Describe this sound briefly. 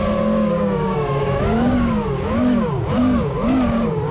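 Racing quadcopter's brushless motors and propellers whining.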